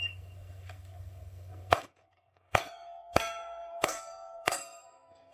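A shot timer gives one short, high beep, and about two seconds later a pistol fires a rapid string of about six shots. Most shots are followed by the ringing of struck steel plates.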